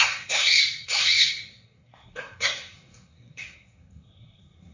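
Indian ringneck parakeets calling: a run of about four loud squawks with sweeping pitch in the first half, then a few shorter, softer calls.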